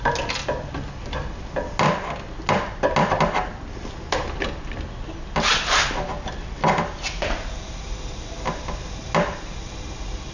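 Irregular knocks, clicks and rattles of the parts of a Toyota Prius high-voltage battery pack being handled as one module is worked loose and pulled out by hand. A few short rising chirps, like a bird's, come in near the end.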